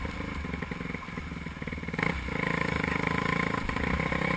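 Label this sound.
dirt bike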